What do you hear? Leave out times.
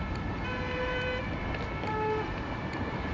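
Busy road-intersection traffic running steadily.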